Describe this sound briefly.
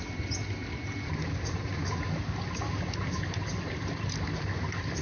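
Asian swamp eels feeding at the surface of a farm tank: scattered light clicks and pops as they snap at the feed, over a steady low hum and trickle of water.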